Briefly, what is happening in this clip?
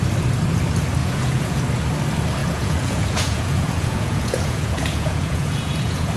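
Muddy, rain-swollen stream water rushing and churning in a steady, even flow.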